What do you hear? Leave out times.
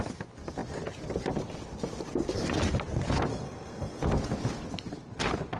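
Scattered clicks and knocks of desk-top handling in a classroom, seeds and utensils being moved about on desks.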